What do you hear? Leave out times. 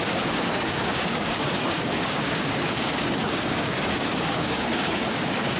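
Waterfall and rock cascades: water falling and spilling over boulders, a steady, even noise without pause.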